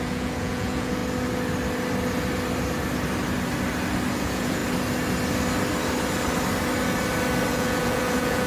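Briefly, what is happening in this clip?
Horizontal auto-tie hydraulic baler running: a steady machine hum with a few held whining tones.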